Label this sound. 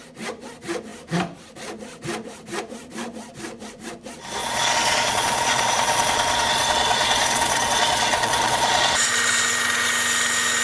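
power tools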